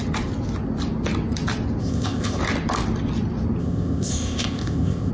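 Tarot cards being shuffled by hand: a quick, irregular run of light card clicks and riffles. About four seconds in, a card slides out onto the table.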